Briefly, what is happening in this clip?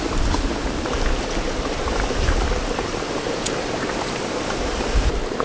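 Fish and prawn curry gravy boiling hard in a large aluminium pot: a steady bubbling with many small pops.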